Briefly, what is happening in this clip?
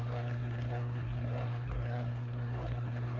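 Metal lathe running with its four-jaw chuck spinning while a large twist drill in the tailstock feeds into the workpiece. The motor gives a loud, steady hum, with a faint, even pulsing above it.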